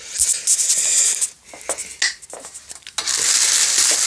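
Plastic trash bag rustling and crinkling as it is pulled off an amplifier, with a few sharp clicks and knocks. The rustle becomes steadier about three seconds in.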